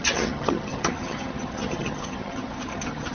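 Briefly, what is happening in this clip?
A person chewing a mouthful of hamburger close to the microphone: soft, irregular wet clicks and smacks of chewing.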